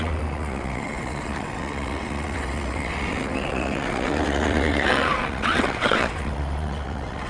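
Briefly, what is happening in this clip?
Traxxas X-Maxx 8S RC monster truck.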